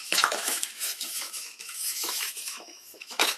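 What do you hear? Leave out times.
Paper packaging handled and laid down.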